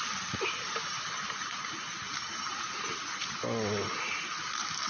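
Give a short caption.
Open wood fire under a hanging cooking pot, crackling with a few scattered sharp pops over a steady hiss.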